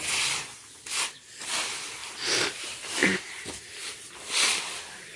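Hands kneading crumbled rice-cake starter (apop) into a heap of cooked sticky rice for rice beer. Each stroke makes a soft rustling squish, about six strokes at an uneven pace.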